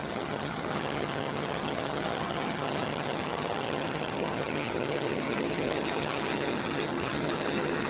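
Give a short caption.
Fast, shallow mountain river rushing and splashing over rocks and small rapids, a steady, unbroken rush of water.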